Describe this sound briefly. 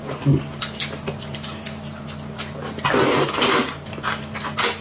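Eating sounds: utensils clicking against paper noodle cups, chewing and slurping, with a steady low hum underneath.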